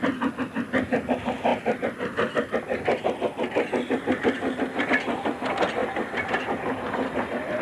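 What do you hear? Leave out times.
Kerr Stuart steam tank locomotive No 4185 chuffing as it approaches and passes, its exhaust beats coming in a rapid, even rhythm that grows steadily louder.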